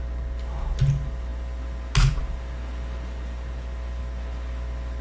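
Computer keyboard keystrokes: a light tap about a second in and a sharp, louder key press a little after two seconds, over a steady low electrical hum.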